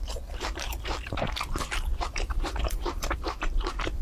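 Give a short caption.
Close-miked crunching and chewing of deep-fried, breadcrumb-coated glutinous rice cakes (baojiang ciba), with many sharp, irregular crunches of the crisp crust as they are bitten and chewed.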